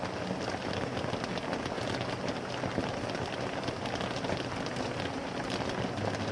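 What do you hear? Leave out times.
Steady heavy rain, an even rushing noise with a dense patter of individual drops.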